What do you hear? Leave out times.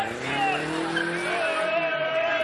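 A car engine revving up.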